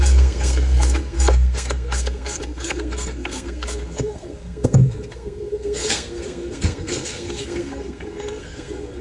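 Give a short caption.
Hands and a tool working on a water rowing machine's steel frame: scattered clicks, knocks and rustles of strap and metal.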